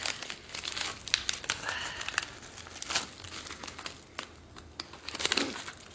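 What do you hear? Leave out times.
Plastic bubble mailer crinkling and rustling as it is handled and pulled at to open it, in many small irregular crackles.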